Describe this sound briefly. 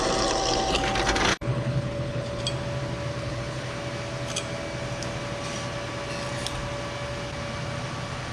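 Drill press running, its bit cutting through a steel flat bar with a steady whine.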